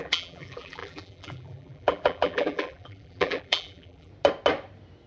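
A wooden spatula scraping and knocking against the inside of an aluminium pressure cooker while stirring pieces of meat in a watery curry. The scrapes and knocks come in several short clusters, with quieter gaps between them.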